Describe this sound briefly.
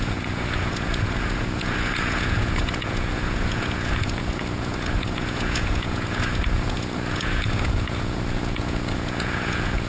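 Wind buffeting a helmet-mounted camera's microphone while snowboarding downhill, with the board sliding over snow.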